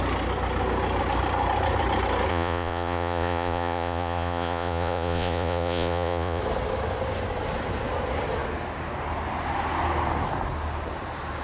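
A large motor vehicle's engine running close by: a steady low drone with some higher engine tones over street noise, dying away near the end.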